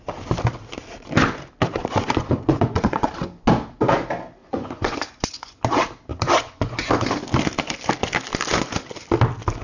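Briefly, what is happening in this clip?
Plastic wrapping and sealed trading-card packs from a Topps Champions League Showcase box crinkling and tearing as they are unwrapped and handled, mixed with many short knocks of cardboard boxes and packs being set down.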